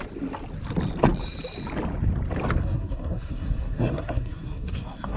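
Water lapping and slapping against a jet ski's hull, with wind buffeting the microphone and scattered irregular small knocks and splashes.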